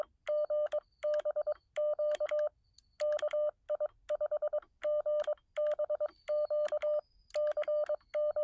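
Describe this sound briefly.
Morse code (CW) keyed on a Xiegu X6100 transceiver, heard as its sidetone: a single steady tone switched on and off in dots and dashes throughout, with faint clicks at the key strokes. The operator is checking whether the frequency is in use and calling on the air.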